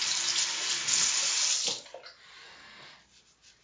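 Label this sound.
water tap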